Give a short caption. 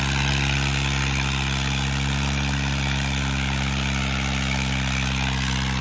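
Two tractor diesel engines, a John Deere 5210 and a red tractor, running hard under full load in a tug-of-war pull, with a steady low engine drone.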